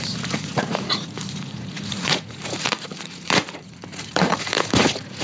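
A shipping package being sliced and torn open by hand: crinkling and rustling of the wrapping, with about five sharp snaps in the second half.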